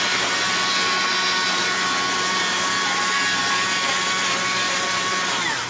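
Handheld electric power carving tool running at full speed with a steady high whine, then spinning down and cutting off near the end.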